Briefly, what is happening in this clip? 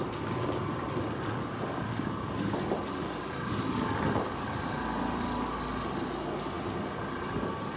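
Oreck Orbiter orbital floor machine running steadily, its motor humming as the pad scrubs the stair carpet.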